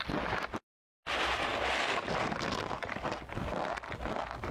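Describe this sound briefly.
Crunching of crispy fried snack sticks eaten straight from a crinkling snack bag, a dense run of crackly bites and rustles.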